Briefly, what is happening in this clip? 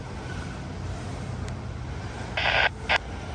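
Freight train rolling slowly past: a steady low rumble of wheels on rail.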